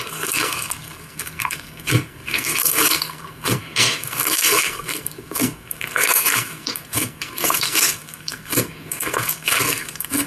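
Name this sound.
slime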